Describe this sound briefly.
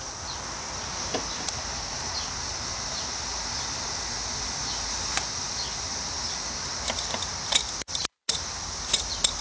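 Hand tools and small metal parts clinking lightly now and then while the shift cable linkage is worked loose, over a steady background hiss and low rumble.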